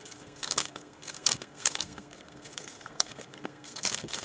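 Paper pages of a teacher's manual being handled and turned, rustling and crackling in a quick, irregular string of crinkles.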